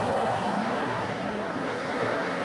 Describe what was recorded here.
Recordist: Liviu Ispas, Description: On a bench in front of the Healthcare Center on a sunny day. People, bikes, cars, motorcycles. Busy traffic and people talking. Recorded with ZOOM H2N Handy Recorder.